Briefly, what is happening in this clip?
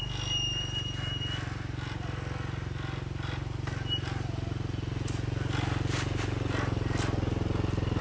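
Off-road go-kart buggy's small engine running at low speed, getting steadily louder as the kart drives toward the microphone.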